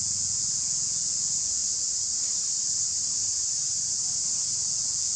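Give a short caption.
Steady high-pitched drone of an insect chorus.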